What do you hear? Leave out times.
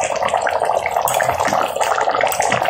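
Paneer curry gravy simmering in a kadai on the stove: faint bubbling with many small irregular pops over a steady hiss.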